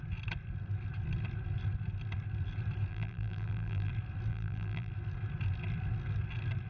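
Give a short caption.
Wind buffeting the microphone of a handlebar-mounted camera on a moving road bike, a steady low rumble mixed with tyre noise on the road.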